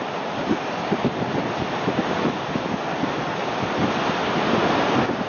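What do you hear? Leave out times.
Distant roar of a Boeing 737-200's Pratt & Whitney JT8D low-bypass turbofans at takeoff power, mixed with wind buffeting the microphone.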